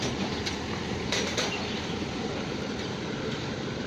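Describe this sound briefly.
Steady outdoor background noise, a low rumble with hiss, broken by a few brief knocks or flaps.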